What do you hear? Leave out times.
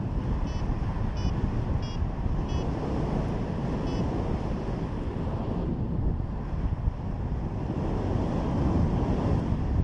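Airflow buffeting the camera microphone in flight, a loud, steady rush.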